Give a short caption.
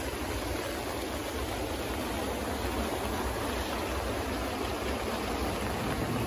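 Muddy floodwater rushing steadily down a creek swollen by rain.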